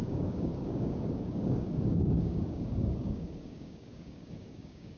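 Deep rolling thunder rumble that swells briefly about two seconds in, then fades away.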